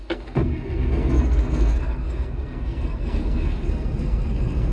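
White 8900 combine's diesel engine starting up. It fires about half a second in and settles into a steady, low running rumble.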